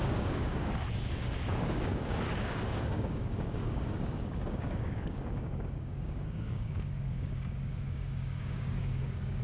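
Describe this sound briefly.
Sport motorcycle's engine running steadily while riding, under heavy wind noise on the microphone.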